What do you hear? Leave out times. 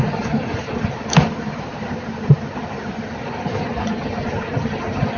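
Computer mouse and keyboard clicking.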